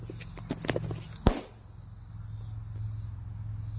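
Running footsteps through brush, then a single sharp bang about one and a half seconds in as a firecracker goes off inside a 3D-printed cannon. It is a failed shot: the tight projectile jammed at the end of the barrel and the blast vented out the back.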